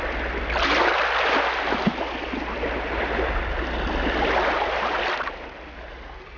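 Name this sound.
ocean waves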